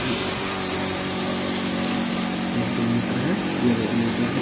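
Electric domestic flour mill (atta chakki) running steadily: a motor hum with a constant rushing whir.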